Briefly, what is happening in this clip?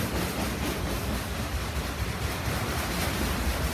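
Freight train of enclosed autorack cars rolling past: steady noise of steel wheels running on the rails.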